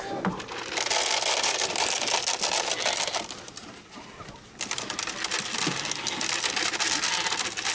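Dry feed pellets pouring into a trough in two spells of rapid pattering, with a few soft low clucks from chickens.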